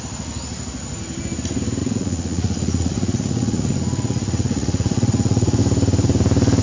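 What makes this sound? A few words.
ambient rumble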